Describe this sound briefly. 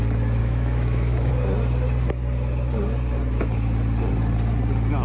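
Kubota RTV 900's three-cylinder diesel engine running loud and steady at constant revs while the stuck vehicle's wheels spin, with no four-wheel drive engaged.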